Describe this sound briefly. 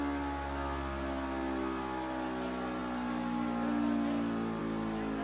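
Motorcycle engine running under load on a dynamometer.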